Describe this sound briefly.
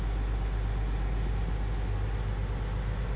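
Yacht's engines running with a steady low hum while the boat lies at the dock.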